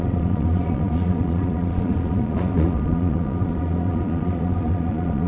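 Steady roar of an electric fan blowing air onto a long charcoal satay grill, with a constant motor whine over the rush of air. A faint clink comes about two and a half seconds in.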